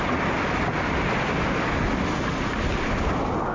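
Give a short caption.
Whitewater rushing down a steep boulder-strewn creek, a loud, steady wash of water noise.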